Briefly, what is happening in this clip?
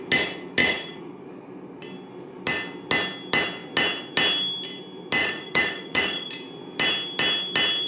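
Hand hammer striking a steel punch driven into a red-hot railroad-spike hammer head on an anvil, punching the eye.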